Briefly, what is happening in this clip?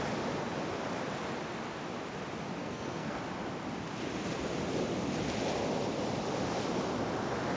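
Ocean surf breaking and washing up the beach in slow swells, with wind on the microphone.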